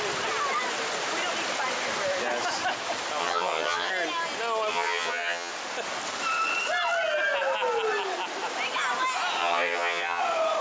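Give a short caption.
Churning white water rushing and splashing around a river-rapids ride raft, a steady hiss throughout. Riders' voices call out over the water.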